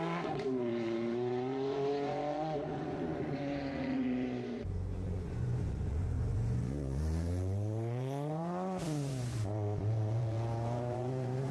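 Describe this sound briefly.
Performance car engines accelerating hard, one after another.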